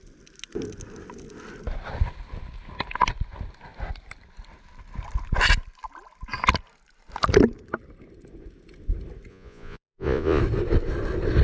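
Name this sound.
water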